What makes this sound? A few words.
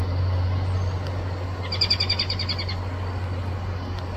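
bird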